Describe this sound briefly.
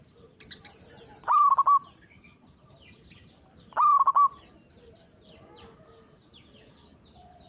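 Zebra dove (perkutut) singing.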